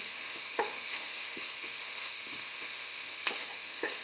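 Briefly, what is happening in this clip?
Chopped onion sizzling as it fries in hot oil in a pan.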